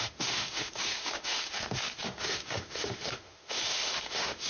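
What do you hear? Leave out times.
Slime being poked, stretched and squeezed by hand, making sticky pops and clicks.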